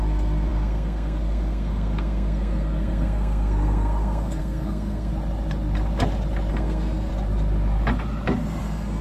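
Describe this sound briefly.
JCB 3DX backhoe loader's diesel engine running steadily while the backhoe digs soil, with scattered clicks and knocks from the bucket and earth.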